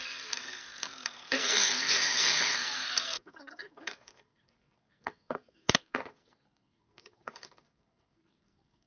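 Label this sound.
miter saw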